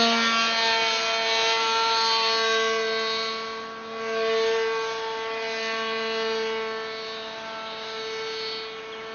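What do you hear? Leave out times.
A Sig Kadet LT-40 radio-controlled trainer plane's engine and propeller open up to full power with a sharp rise in pitch.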